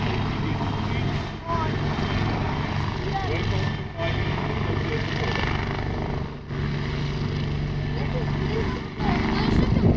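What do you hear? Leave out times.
Helicopters flying low at close range: steady turbine and rotor noise.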